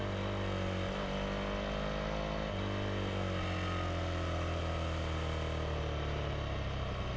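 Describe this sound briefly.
KTM 1190 Adventure's V-twin engine running under way on a twisty road, revs rising and falling through the bends.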